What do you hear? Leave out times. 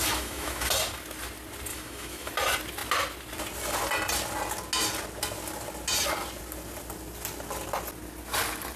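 Food frying in hot oil in a pan, sizzling steadily, while a utensil stirs it with irregular sharp clicks and scrapes against the pan.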